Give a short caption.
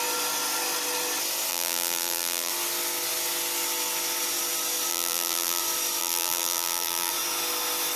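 Motor-driven 150 mm stone-cutting disc sawing through a fossilized giant clam shell block: a steady grinding whine over the motor's hum.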